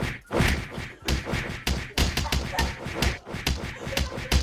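A rapid, irregular run of loud thumps and knocks, several a second, with faint voices between them.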